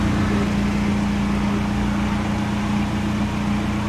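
Steady hum of a car running, heard from inside its cabin, with one strong low tone held throughout over a low rumble.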